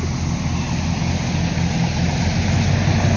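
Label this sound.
SUV engine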